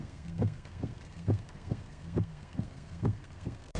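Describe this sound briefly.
Heavy rain on a car driving through flooded streets, a dense steady rush of rain and water noise.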